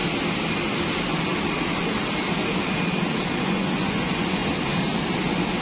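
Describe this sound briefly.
Steady rushing noise of an automatic spray painting booth at work: air moving through the booth and the spray system running, with a faint steady high tone.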